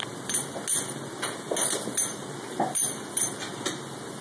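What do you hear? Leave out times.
A German Shorthaired Pointer snapping at a spot of light on a boarded wall: about a dozen quick, irregular clicks and taps of its jaws and muzzle.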